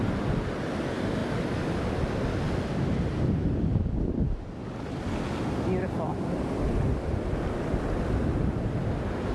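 Ocean surf washing up on the beach, with wind buffeting the microphone. The sound cuts out for a moment near the end.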